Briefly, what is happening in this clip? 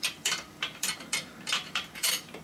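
Metal parts of a rifle rest clinking and clicking as a leg piece is fitted and its bolt worked with a hand tool: a string of irregular sharp clinks.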